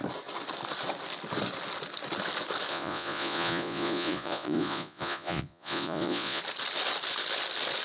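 Plastic packaging and foam packing crinkling and rustling as the parts of a drum-module clamp are handled out of their box. There are a couple of sharper knocks about halfway through.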